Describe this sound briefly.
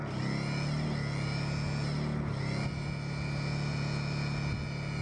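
Corded electric drill head spinning a hand-held ice core auger.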